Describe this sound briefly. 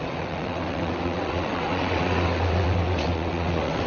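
City road traffic: a steady hiss of passing vehicles.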